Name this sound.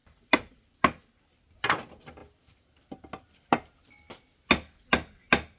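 wood chopping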